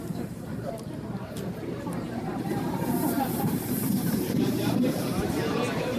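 Inline speed skates' wheels rolling on a wooden rink floor as a pack of racers comes past, the rolling hiss growing louder in the second half, over crowd chatter.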